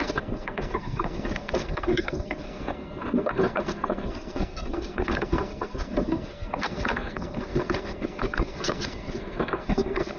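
Hands handling a plastic highchair frame and threading bolts into it by hand: irregular clicks, taps and knocks of plastic and metal parts.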